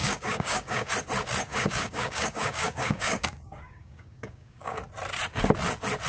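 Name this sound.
hand saw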